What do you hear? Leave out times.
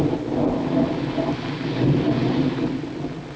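Rolling thunder.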